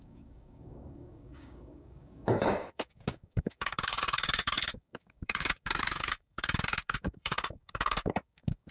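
A heavy thump about two seconds in, then repeated bursts of quick hammer blows: a hand sledge hammer striking the steel shaft and cast-iron case of a riding-mower gearbox being taken apart.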